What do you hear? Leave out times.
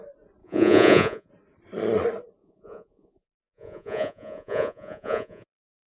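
Brown bear growling.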